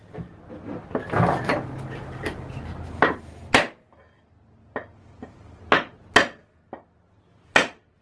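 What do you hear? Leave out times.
A wooden board struck down onto the pistons of a seized Ford flathead V8 block.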